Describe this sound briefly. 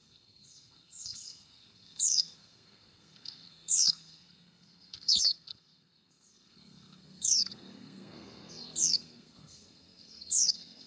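Female white-eye (pleci) calling.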